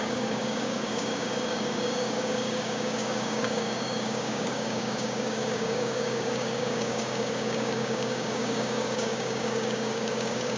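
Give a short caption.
Steady machine hum with a low, even drone from the EVG 520IS semi-automatic wafer bonder and its support equipment running idle while the bonded wafers cool, with a few faint ticks.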